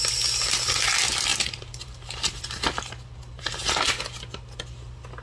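Paper receipt being unfolded and handled, crinkling: a run of crinkling over the first second and a half, then a few separate crackles, the sharpest about four seconds in.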